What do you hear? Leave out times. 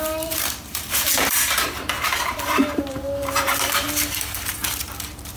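A child singing a few held notes.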